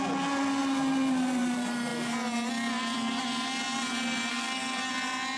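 Radio-controlled racing boats' engines running flat out during a race, a steady high whine from several boats at once, with pitches wavering and shifting as the boats turn and pass.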